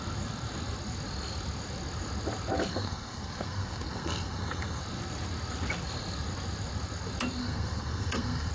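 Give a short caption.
Crickets chirping faintly and steadily in a high-pitched, repeating drone. Scattered light clicks and knocks come from hands working at an electrical box on the solar tracker pole.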